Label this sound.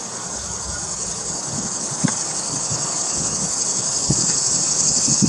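insects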